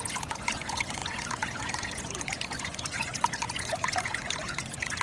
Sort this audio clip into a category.
Soundscapes > Nature